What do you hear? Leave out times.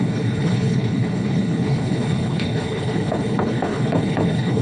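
Steady drone of an airliner cockpit.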